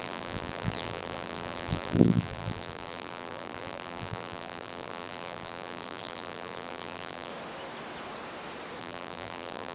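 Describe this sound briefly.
Outdoor ambience: a steady faint hiss with scattered faint high bird chirps.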